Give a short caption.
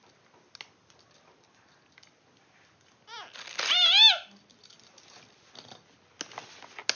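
Scattered soft clicks and rustles of hair being tied up and handled.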